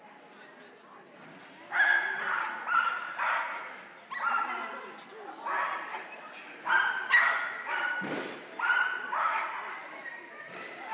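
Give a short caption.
Pumi barking and yipping repeatedly, in runs of quick barks with short pauses between the runs.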